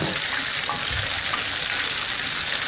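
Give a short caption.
Balls of mashed tofu deep-frying in hot oil in a wok: a steady, dense sizzle of bubbling oil.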